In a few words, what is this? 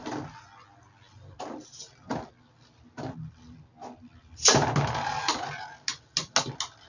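spinning top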